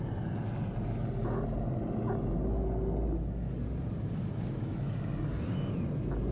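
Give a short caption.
Jet ski engine running on open water, with the rush of water and wind over the mounted camera.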